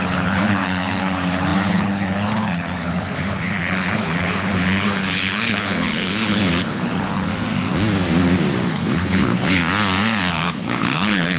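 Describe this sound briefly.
Several motocross bikes racing past on a dirt track, their engines revving up and falling back over and over as the riders accelerate, jump and shift through the corners.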